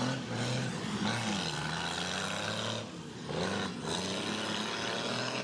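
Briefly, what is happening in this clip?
Mega truck's Cummins diesel engine revving hard, its pitch rising and falling again and again under load.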